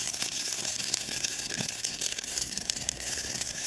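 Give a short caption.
Stick-welding arc crackling and sizzling steadily and faintly as an electrode burns along a steel bead.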